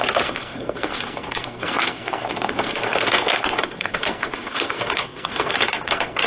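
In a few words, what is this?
paper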